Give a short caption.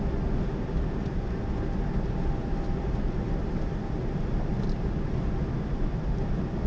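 Cab interior of a diesel lorry at cruising speed on the motorway.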